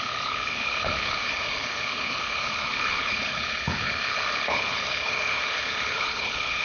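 Heiniger electric horse clipper running with a steady high-pitched hum as its blades clip a horse's coat at the shoulder, with three brief clicks along the way.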